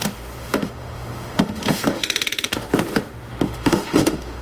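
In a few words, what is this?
toucan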